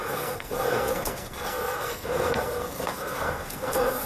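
Chalk writing on a blackboard: a run of short scratchy strokes, broken by a few sharp taps of the chalk on the board.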